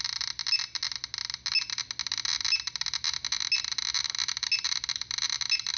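GQ GMC Geiger counter clicking rapidly as it detects radiation from uranium ore, its count rising from about 290 to 490 counts per minute. A short high beep sounds about once a second over the clicks, the counter's alarm for a high radiation reading.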